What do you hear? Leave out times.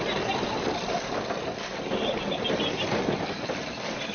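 Hollow plastic ball-pit balls clattering and rattling against each other and the wire pen as French bulldog puppies scramble through them, with a few short high squeals mixed in.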